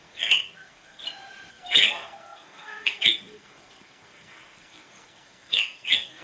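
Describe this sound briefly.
Pet budgerigar chirping.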